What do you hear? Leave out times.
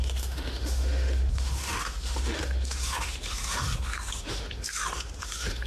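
Freezer frost being bitten and chewed: many irregular crunches over a steady low hum.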